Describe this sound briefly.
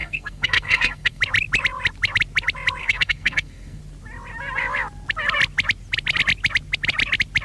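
Game bird calling: short notes repeated in quick succession, in bouts with brief pauses, as in a call recording played to lure quail or francolin.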